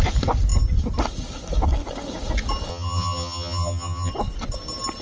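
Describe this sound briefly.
Goats bleating now and then in a farmyard, mixed with low human voices.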